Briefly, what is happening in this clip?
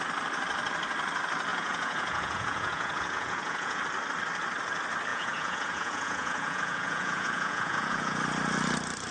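Toyota FJ40's swapped-in BJ40 four-cylinder diesel engine idling steadily.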